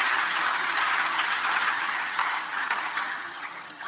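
Audience applauding, a steady clatter of many hands that dies away over the last second or so.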